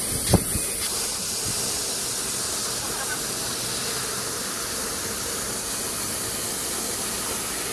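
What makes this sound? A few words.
laser cutter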